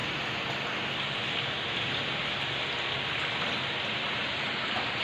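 Steady hissing noise with no clear rhythm, which cuts out abruptly for a moment near the end.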